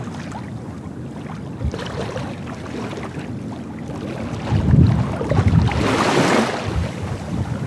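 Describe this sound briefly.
Wind buffeting the microphone outdoors.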